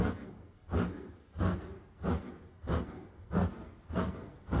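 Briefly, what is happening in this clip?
Steam locomotive exhaust beats from Black 5 4-6-0 No. 45212, a two-cylinder engine, pulling away.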